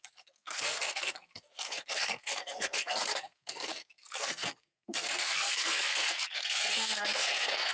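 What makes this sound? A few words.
balloon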